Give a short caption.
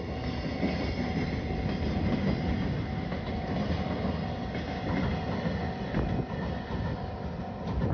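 Long JR Freight container train rolling past at close range: a steady rumble of wagon wheels on the rails, clacking over the rail joints.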